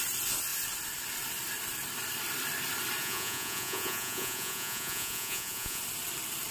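Boiled arum flowers with tamarind and a dry-chilli and mustard-seed tempering sizzling in hot oil in a kadai (wok): a steady hiss.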